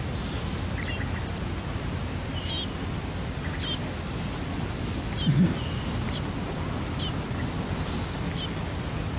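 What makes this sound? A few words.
insects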